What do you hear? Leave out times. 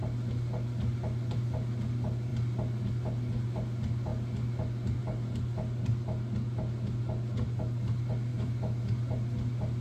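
Top-loading washing machine running: a steady motor hum with an even, rhythmic agitation churning on top.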